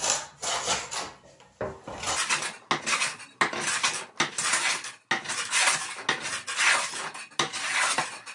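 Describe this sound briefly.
A No. 7 jointer plane with a freshly sharpened Hock blade being pushed over and over along a mesquite board, taking shavings. Quick strokes of the steel cutting hardwood, one after another at an uneven pace.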